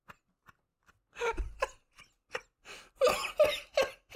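A person laughing hard: nearly soundless at first, then short breathy bursts of laughter that come quickly about three seconds in.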